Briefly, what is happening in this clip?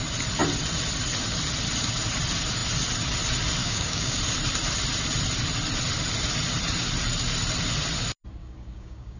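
Oysters on kelp sizzling and steaming in a frying pan, partly under a loose aluminum-foil cover: a steady sizzling hiss.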